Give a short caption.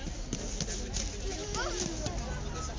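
Indistinct chatter of people standing around.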